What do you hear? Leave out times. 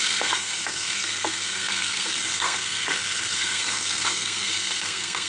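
Prawns and cubed potatoes sizzling steadily in hot oil in a kadai, with a metal spoon scraping and clicking against the pan now and then as they are stirred.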